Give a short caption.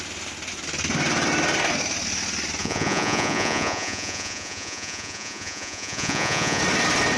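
Drum chipper running while it crushes plastic waste.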